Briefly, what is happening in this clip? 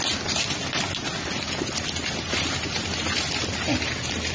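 A herd of goats walking over dry leaves and dirt: faint, irregular patter and rustle of hooves, many light ticks over a low hum.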